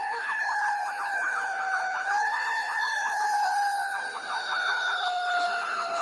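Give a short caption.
Fire truck sirens wailing.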